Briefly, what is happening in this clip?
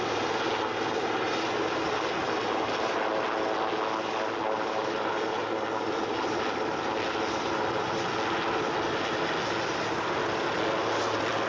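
Sikorsky S-61 heavy firefighting helicopter hovering low and descending to land, its rotors and turbine engines running with a loud, steady rush and hum.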